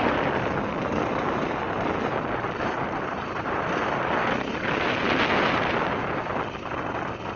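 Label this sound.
dirt bike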